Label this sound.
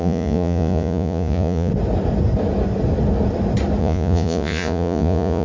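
metal tools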